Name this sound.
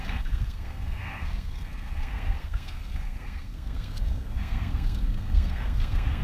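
kayak paddling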